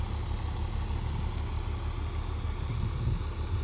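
Tractor engine driving a Kamdhenu thresher at steady working speed: a fast, even low engine pulse under a constant whirring hiss from the machine.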